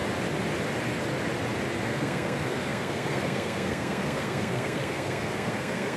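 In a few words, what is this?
rushing water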